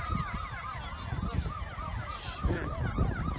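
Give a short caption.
Several emergency sirens sounding at once in a fast up-and-down yelp, their sweeps overlapping, over a low rumbling noise.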